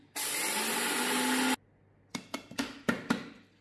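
Electric mixer grinder (mixie) running in one short burst of about a second and a half, grinding roasted fenugreek seeds to a fine powder, its hum rising slightly before it cuts off. Then several sharp knocks as the small steel grinding jar and its lid are handled.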